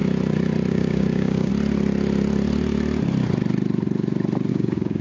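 Motorcycle engine running while being ridden, a steady pulsing note that changes in character about three seconds in.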